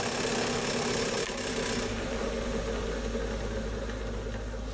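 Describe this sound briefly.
Benchtop drill press motor starting up and spinning an empty expandable rubber sanding drum on a bolt arbor, running with a steady hum.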